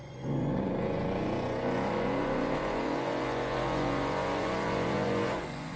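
Mercedes-AMG CLS's V8 on a chassis dynamometer making a full-throttle pull: about half a second in it comes on load and the revs climb steadily for about five seconds, then the throttle closes near the end and the engine falls back, with the dyno rollers' noise mixed in.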